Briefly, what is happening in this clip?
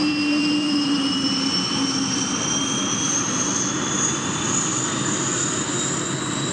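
Puma HC.1 helicopter's Turmo turboshaft engines spooling up during start-up.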